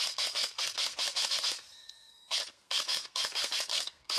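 Ares Amoeba Honey Badger AM-014 airsoft electric rifle firing two rapid full-auto bursts of about two seconds each, with a short pause between them.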